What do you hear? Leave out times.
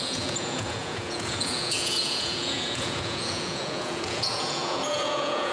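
Basketball game sounds in a large sports hall: a ball dribbled on the wooden court and many short high squeaks of trainers on the floor, all echoing.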